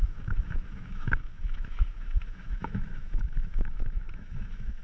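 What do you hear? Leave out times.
Mountain bike riding over a dirt trail: tyres rumbling on the ground, wind buffeting the microphone, and the bike rattling with many sharp knocks and clicks over bumps.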